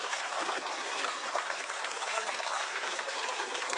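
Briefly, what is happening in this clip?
A river flowing steadily: an even rush of water with many small splashes running through it.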